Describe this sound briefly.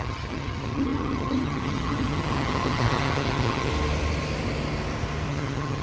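Renfe class 592 diesel multiple unit approaching.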